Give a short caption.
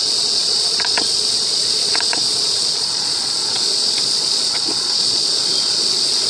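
Dense, steady chorus of summer insects, an even high-pitched buzz, with a few brief sharp clicks scattered through it.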